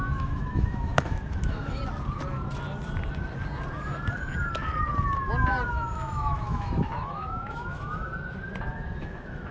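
Emergency-vehicle siren wailing, its pitch rising and falling slowly over a few seconds at a time, with two siren tones crossing each other. One sharp knock sounds about a second in.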